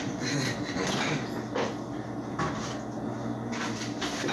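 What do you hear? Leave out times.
Boeing 737 cabin noise in the climb: a steady low hum under an even hiss, broken by scattered clicks and knocks.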